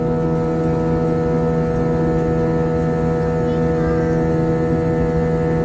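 Steady drone of an airliner's jet engines heard inside the cabin in flight: a low rumble with several constant humming tones over it.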